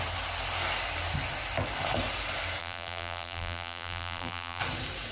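A spoon stirring mashed potatoes into browned ground beef in a metal pot over a steady sizzle from the pan on low heat, with a couple of light clicks about one and a half seconds in.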